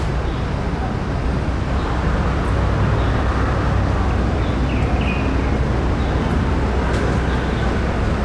Qingyun Rd., Tucheng Dist., New Taipei City - Next market
Next market, Birds singing, Chicken sounds, Traffic Sound
Zoom H4n +Rode NT4
New Taipei City, Taiwan, 16 February 2012, 16:10